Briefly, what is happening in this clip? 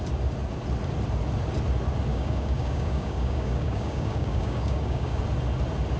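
Steady low road and engine rumble heard from inside a vehicle's cab at highway speed.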